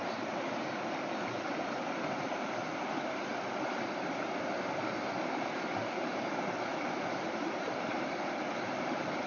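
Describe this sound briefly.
Shallow mountain stream rushing over rocky rapids.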